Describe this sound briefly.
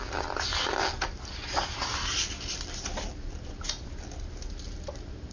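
A page of a hardbound yearbook being turned by a gloved hand.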